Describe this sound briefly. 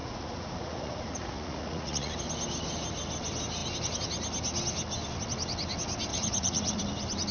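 Chickadee nestlings inside a nest box begging: a rapid, high, buzzy chatter in long bursts while a parent is at the entrance hole.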